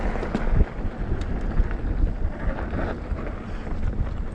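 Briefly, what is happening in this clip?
Mountain bike descending a downhill trail: tyres rolling over dirt and rocks, with frequent knocks and rattles from the bike and wind rushing over the microphone.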